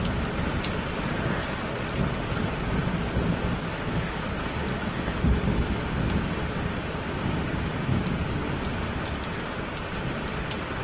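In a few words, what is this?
thunderstorm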